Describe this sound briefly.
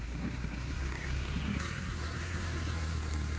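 Motor scooter engine running as it rides over a rough dirt track, with road noise.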